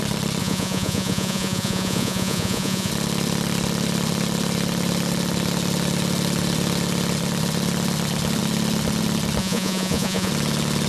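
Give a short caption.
1921 Douglas 2¾ hp motorcycle's flat-twin engine idling steadily on its stand.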